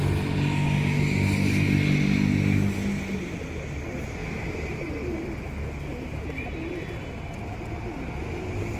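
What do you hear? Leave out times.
A flock of feral pigeons cooing while they feed, over road traffic noise.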